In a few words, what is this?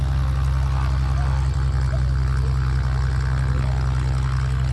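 engine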